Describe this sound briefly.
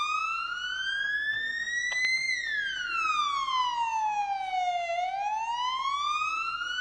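Emergency vehicle siren sounding a slow wail.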